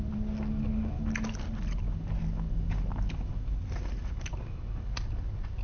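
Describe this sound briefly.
Chewing of a Vietnamese rice-paper roll of nem nướng (grilled pork sausage) with fresh herbs and pickled vegetables: repeated sharp crunches and wet mouth clicks. The roll is tiring to chew.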